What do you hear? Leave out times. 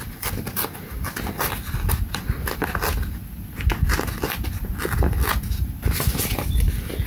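Book-page paper being torn by hand: a string of short, crisp rips and crackles, with rustling and handling of the paper throughout.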